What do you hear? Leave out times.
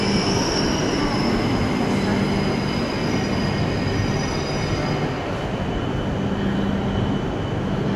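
E5 series shinkansen running slowly alongside the platform as it brakes to a stop.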